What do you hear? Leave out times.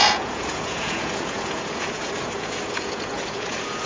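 Wood chips pouring off the rear of a chain-conveyor trailer onto a pile as the conveyor floor runs, a steady rushing sound.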